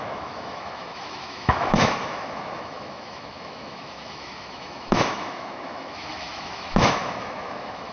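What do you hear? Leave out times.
Aerial fireworks shells bursting in a display.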